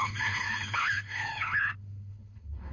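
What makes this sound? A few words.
rooster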